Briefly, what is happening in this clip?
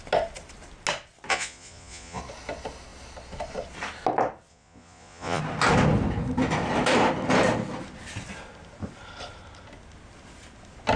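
Hand tools clinking, tapping and scraping against a Can-Am ATV's CV axle shaft clamped in a bench vise, in irregular knocks.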